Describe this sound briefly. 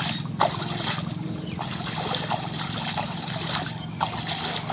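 Shallow muddy water splashed by hand again and again against a woven bamboo fish trap, with trickling and sloshing between the splashes.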